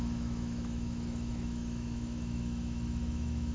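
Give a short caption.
Iced-over 1988 Heil heat pump outdoor unit running with a steady electrical buzzing hum while its fan blades are frozen in place and cannot spin: the unit has failed to defrost.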